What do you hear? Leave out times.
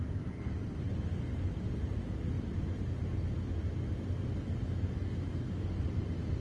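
Steady low mechanical rumble with a faint hum, like large engines or heavy machinery running continuously.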